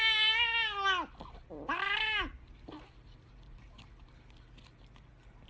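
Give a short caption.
Cat yowling in long, wavering calls while it licks at a squeeze tube of treat.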